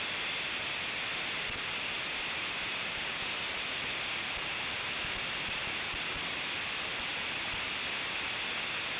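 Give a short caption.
Wind noise on an action camera's microphone on a moving motorcycle at road speed: a loud, steady rush of noise with no distinct engine note.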